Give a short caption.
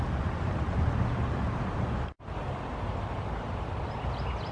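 Shallow river water running steadily over a pebbly bed, with a low rumble under it in the first part.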